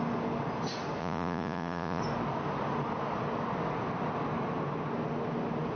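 700 series Shinkansen train pulling out at low speed, the steady running noise of its motors and wheels with a faint hum. A brief hiss about half a second in.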